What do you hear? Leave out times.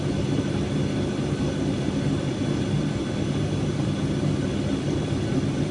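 Siemens Siwamat iQ front-loading washing machine running with its drum spinning: a steady motor hum with a faint high whine over the swish of foamy water, unchanging throughout.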